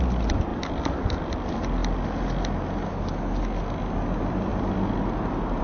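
Distant steady drone of an Ikarus C-42 microlight's Rotax 912 piston engine passing overhead, as a low rumble, with a run of short sharp ticks through the first three seconds.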